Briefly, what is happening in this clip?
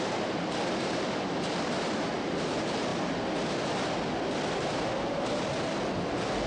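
Sotetsu electric commuter train running close by on the station tracks.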